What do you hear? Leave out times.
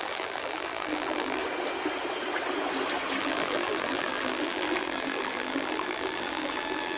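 River water running in a steady rush.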